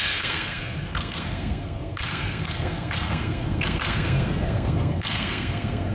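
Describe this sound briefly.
Bamboo kendo shinai clacking and striking, sharp cracks echoing in a large hall.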